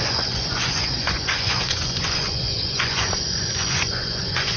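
Crickets chirring faintly and steadily in the night, with a few soft scattered clicks.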